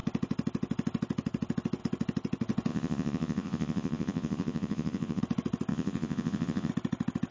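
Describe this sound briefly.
Honda Karisma 125's single-cylinder four-stroke engine starting up and running at a steady idle with an even, fast beat. This is its first test run after the cylinder block and rings were replaced to cure oil smoke caused by stuck oil rings.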